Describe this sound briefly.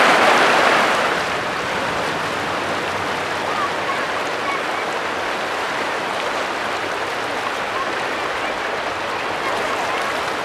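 Shallow river water rushing steadily over gravel.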